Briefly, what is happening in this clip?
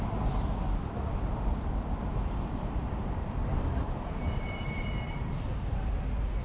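City street traffic with buses driving past close by: a steady low rumble.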